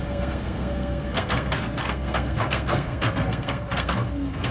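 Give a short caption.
Caterpillar 312B hydraulic excavator's diesel engine running steadily under load while it digs, with a thin steady whine over the rumble.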